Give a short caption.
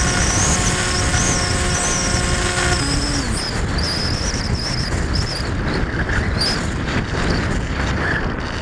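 Electric motor and propeller of a Volantex Ranger 1600 RC plane running under steady throttle, heard from a camera on the plane over wind rush.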